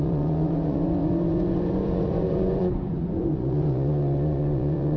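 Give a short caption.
Renault Mégane 3 RS 275 Trophy's 2.0-litre turbocharged four-cylinder engine, heard from inside the cabin while the car is driven on track. The engine drone holds a fairly steady pitch that drops a few times.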